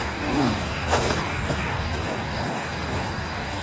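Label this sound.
cricket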